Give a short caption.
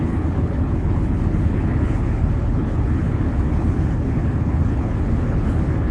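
Police patrol car's engine and road noise: a steady low rumble.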